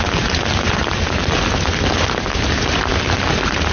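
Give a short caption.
Rain falling on an umbrella held overhead: a dense, steady stream of small drop ticks over an even hiss.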